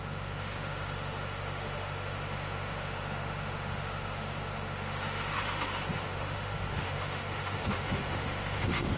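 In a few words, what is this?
excavator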